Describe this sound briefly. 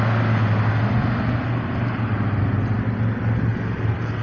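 Off-road SUV engine running under heavy, steady load as the vehicle churns through deep mud on mud-terrain tyres.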